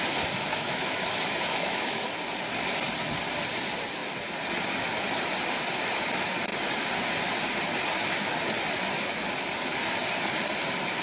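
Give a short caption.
Loud, steady rush of river whitewater pouring over rocks in a rapid.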